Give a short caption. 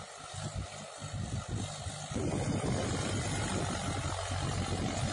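Mahindra 575 DI tractor's four-cylinder diesel engine running steadily under load while pulling a cultivator through the soil.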